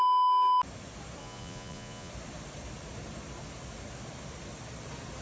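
Loud steady test-tone beep of a TV colour-bars transition effect, cut off sharply after under a second, then a steady even rushing noise.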